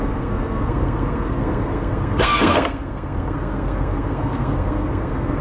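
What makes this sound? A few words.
power tool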